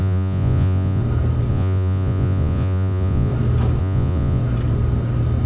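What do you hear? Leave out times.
A steady low hum with faint hiss and a few faint clicks, unchanging throughout.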